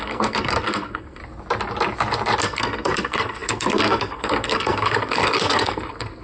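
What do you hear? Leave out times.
Kitchenware being handled on a counter.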